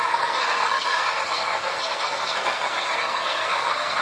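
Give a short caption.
Long HO-scale model freight train rolling on the layout: a steady, fine clatter of many small model-car wheels on the rails, continuous throughout.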